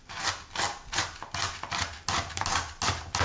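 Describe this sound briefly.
Chef's knife finely dicing onion on a chopping board.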